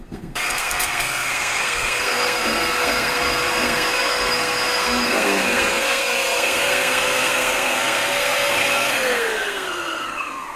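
Vacuum cleaner switched on, running steadily with a whine as it draws air through a long, narrow lint-cleaning hose. Near the end it is switched off and its pitch falls as the motor winds down.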